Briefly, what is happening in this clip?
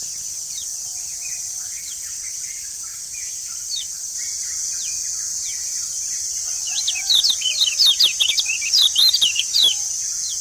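Kecial kuning (Lombok yellow white-eye, a Zosterops) twittering.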